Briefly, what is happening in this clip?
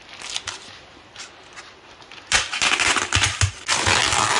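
Crinkling and rustling of the plastic wrap on a pack of frozen chicken wings.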